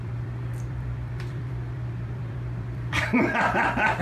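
A steady low room hum with no voices for about three seconds while the beer is sipped, then men break into chuckling and laughter near the end.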